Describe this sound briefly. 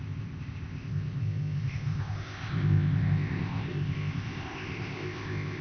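A motor vehicle's engine running close by.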